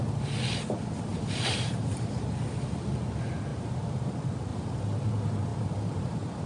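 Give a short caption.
A steady low hum of background noise.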